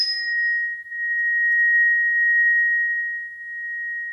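A sonotest sound instrument struck once with a small mallet, ringing a single high, pure tone that keeps on sounding; a brighter overtone dies away within the first second. Its loudness dips twice as it is moved, which the demonstrator takes for the instrument passing through a layer of his energy field.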